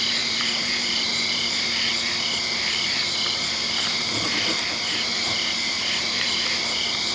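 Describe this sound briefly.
Steady night chorus of calling insects and frogs.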